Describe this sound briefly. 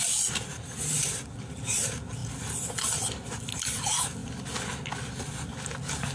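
Two people biting into and chewing raw apple slices, with irregular crisp crunches and a few sharper bites among softer chewing.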